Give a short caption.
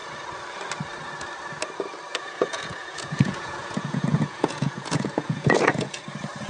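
Clicks and clunks of a car bonnet being released and lifted.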